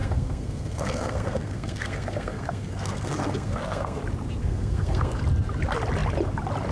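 Wind rumbling on the camera's built-in microphone, with small splashes and trickles of shallow lagoon water lapping close by.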